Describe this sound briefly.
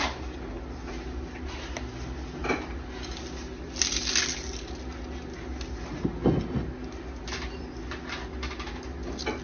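Hands peeling and tearing lettuce leaves over a plate: scattered light rustles and crackles.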